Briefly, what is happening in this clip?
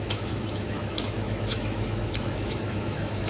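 Chewing crispy fried chicken leg.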